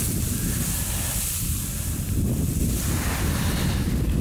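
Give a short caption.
Wind buffeting the microphone as a steady low rumble.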